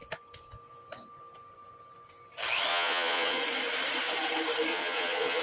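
A few light clicks of tools being handled. About two and a half seconds in, an electric drill and a bench grinder start up with a short rising whine and then run steadily together, grinding down a metal bushing that is being sized to fit a starter motor.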